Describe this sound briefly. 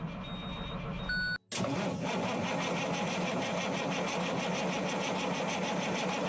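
Starter cranking a Cummins N14 Celect Plus diesel steadily with an even beat, without the engine firing: a crank-no-start condition.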